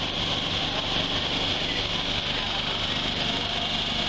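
Coffee bean sorting machine running steadily: its vibrating sieve screens shaking with beans on them, a loud, even rattling hiss over the motor's drone.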